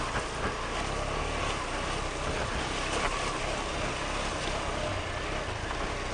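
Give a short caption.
Motorcycle running on the move, with a steady rush of wind over the microphone and a low rumble.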